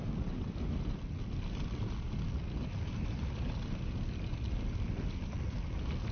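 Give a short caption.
Loud, steady wind buffeting the microphone of a camera on a moving mountain bike, a dense low rumble with no break.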